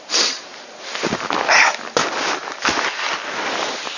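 Snow crunching and clothing rustling as a skier bends into deep powder snow, with a loud crunch just under two seconds in and a few sharp clicks.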